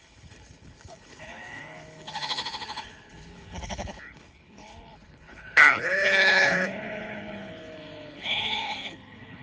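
Sheep bleating in a flock: several separate bleats from different animals, the loudest a long bleat starting sharply about five and a half seconds in.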